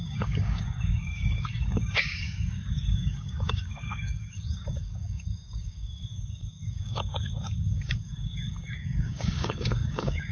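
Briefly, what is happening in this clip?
Low wind rumble on the microphone under a steady high-pitched insect drone, with scattered soft clicks and rustles from macaques handling and eating papaya close by.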